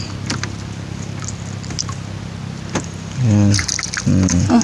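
Mostly quiet, with a few faint scattered clicks, then a low voice speaking indistinctly in two short spells during the last two seconds.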